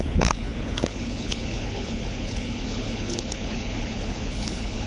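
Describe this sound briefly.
PKP Intercity passenger coaches rolling past on a station track: a steady low rumble.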